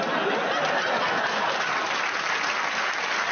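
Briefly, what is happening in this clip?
Studio audience applauding, a steady clatter of many hands clapping.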